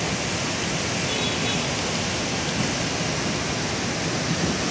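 Steady rushing of a river in flood, its muddy storm water running fast and churning.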